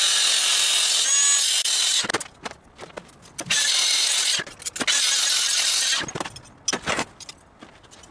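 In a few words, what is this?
angle grinder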